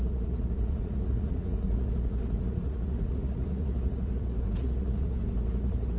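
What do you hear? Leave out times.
The Caterpillar C13 ACERT diesel engine of a NABI 416.15 transit bus running steadily, heard from the rear seats inside the bus as a low-pitched drone.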